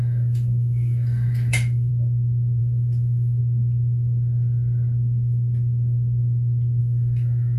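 A steady low hum with no change in level, with a few faint clicks and light handling noises on top.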